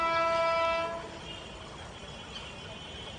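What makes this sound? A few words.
train horn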